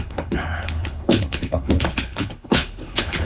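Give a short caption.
Mahjong tiles clacking as they are discarded and handled on the table: a few sharp clicks.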